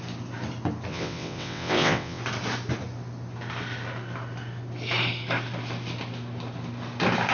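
Intermittent rustling as a gift bag and its contents are handled and unpacked, with a louder rustle about one and a half seconds in and more near the end.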